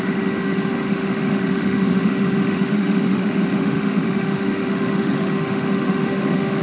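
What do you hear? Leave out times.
Cabin noise of a Boeing 757-200 taxiing, heard from a seat just ahead of the wing: the turbofan engines run at low taxi power as a steady hum with a few high, steady whining tones.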